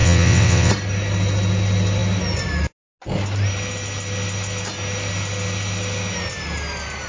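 Circular saw motor and blade running with a steady whine. The sound drops out briefly about two and a half seconds in. Over the last couple of seconds the whine falls in pitch and gets quieter as the blade starts to slow down.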